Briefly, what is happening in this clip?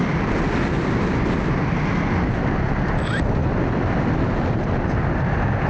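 Steady rushing noise of air buffeting the microphone of a small camera mounted on a radio-controlled model plane.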